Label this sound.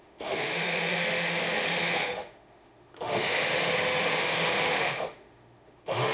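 blender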